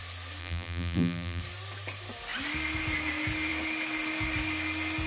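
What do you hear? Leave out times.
Pumpkin and onion sizzling as they fry in butter in a stainless steel pot, with a wooden spoon stirring and clicking against the pot.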